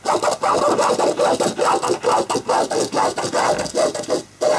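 A pen scratching a line onto fabric along the edge of a clear quilting ruler, in short repeated strokes about three a second, with a brief pause near the end.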